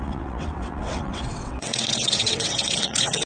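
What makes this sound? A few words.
spray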